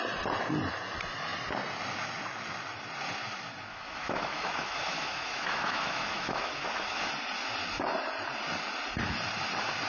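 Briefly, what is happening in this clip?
Ground fountain firework spraying sparks with a steady hiss, broken by scattered sharp crackles and pops.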